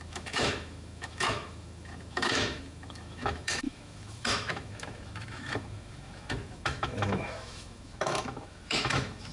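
A hand tool scraping and prying at the glued corner joint of a wooden drawer, about a dozen short, sharp scrapes and clicks at irregular intervals of roughly a second, as hardened expanding glue is worked out of the joint.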